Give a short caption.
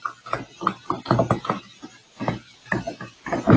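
Stylus tapping and scratching on a tablet screen during handwriting: a quick, irregular run of short clicks and ticks.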